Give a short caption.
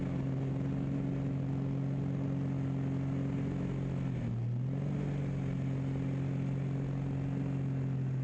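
Aerobatic biplane's piston engine and propeller running at high power in flight, heard from inside the open cockpit with wind rushing past.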